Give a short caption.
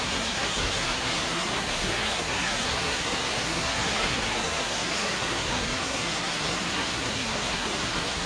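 Baker's Falls waterfall, a loud, steady rush of falling water.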